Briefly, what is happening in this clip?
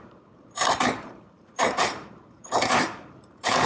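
Large chef's knife chopping a crisp chip into crumbs directly on a stainless steel worktop.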